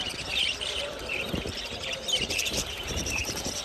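A cage full of budgerigars chirping and chattering, with short high chirps scattered throughout over a low background rumble.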